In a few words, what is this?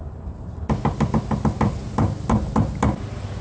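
sawdust container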